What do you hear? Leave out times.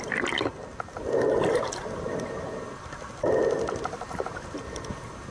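Muffled underwater sound picked up by a camera held below the surface as a snorkeler swims: several dull whooshes of moving water at irregular intervals.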